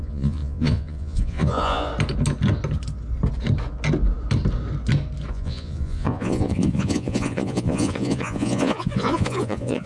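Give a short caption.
Metal adjustable wrench on a water-line compression nut at a shut-off valve: a long run of clicks, taps and scrapes as the wrench is fitted, turned and repositioned to unscrew the dishwasher supply line.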